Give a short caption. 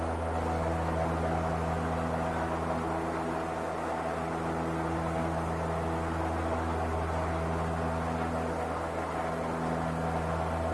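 Steady drone of a Goodyear blimp's piston engines and propellers, heard from inside the gondola cabin.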